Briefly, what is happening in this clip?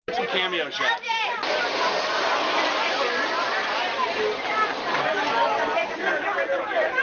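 Several people chattering and talking over one another, no single voice standing out.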